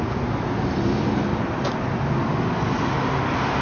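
Road traffic passing: a steady rumble of engines and tyres, with one light click about halfway through.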